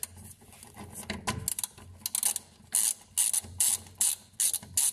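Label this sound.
ratchet wrench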